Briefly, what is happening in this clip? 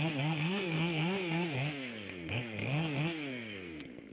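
Husqvarna 572 XP two-stroke chainsaw with a modified muffler cutting through a gum log at full throttle in four long cuts, the revs dropping briefly between them.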